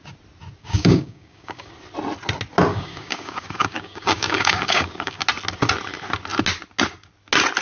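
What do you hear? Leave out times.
Stiff clear plastic clamshell packaging being cut and pried open with a knife: irregular crackling and scraping with several sharp snaps and knocks.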